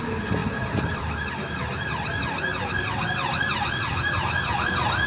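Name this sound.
siren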